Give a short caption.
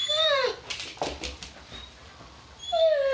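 Doberman puppy whining and crying over and over with a new chew treat in its mouth: a string of high, rising-and-falling whines.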